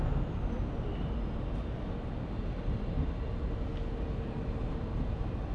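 Steady low rumble of street traffic and wind noise, with a faint steady tone running under it.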